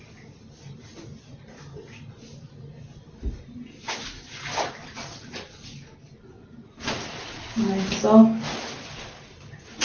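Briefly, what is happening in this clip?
Hand-cleaning in a bathtub.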